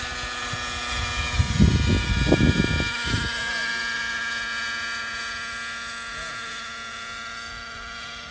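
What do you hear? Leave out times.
Hirobo Freya radio-controlled model helicopter flying, a steady whine made of several pitched tones from its rotors and drive. It fades as the helicopter flies far off.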